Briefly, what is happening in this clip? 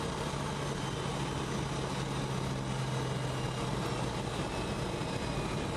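Car engine running at a steady cruising speed, heard from inside the cabin with road and wind noise.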